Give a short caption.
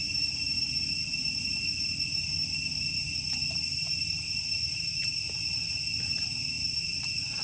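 Steady, high-pitched chorus of insects, a continuous trill held on a few fixed pitches, over a low rumble.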